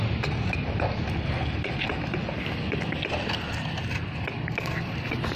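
Hard plastic toy pieces clicking and knocking together as they are picked up and set down on a tiled floor, a dozen or so sharp clicks at uneven intervals over a steady low hum.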